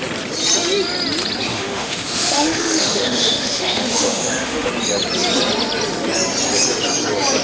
R. Maestro Artur Salguinha, Ançã, Portugal - 25 de Abril commemorations in Ançã
Comemorations of the Carnation Revolution/25 de abril in the town of Ançã, Cantanhede.
A group of children, locals, and town officials sing "Grandola Vila Morena" by Jose Afonso - one of the songs broadcasted as a military signal for the revolution.